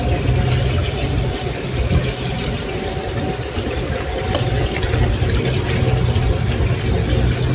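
Motorized exterior roll-up screen rising, its tube motor giving a faint, steady low hum.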